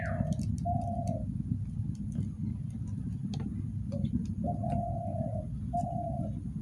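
A dove cooing faintly, two drawn-out coos, then two more about four and a half seconds in, over a low steady rumble. A short rising chirp from another bird comes near the start.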